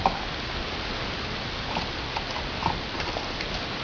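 Light scattered clicks and faint crinkles of a small plastic parts bag being handled, over a steady hiss.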